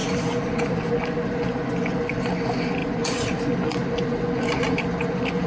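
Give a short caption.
A person chewing air-fried chicken breast close to the microphone, with scattered small wet mouth clicks, over a steady background hum.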